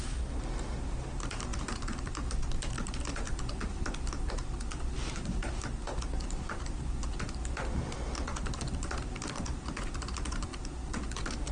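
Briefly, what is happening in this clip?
Typing on a computer keyboard.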